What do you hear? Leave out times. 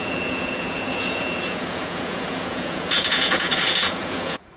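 Metalwork as a bracket is welded onto a tractor running board: several loud stretches of hissing, crackling noise, broken up by quieter gaps and sudden cuts.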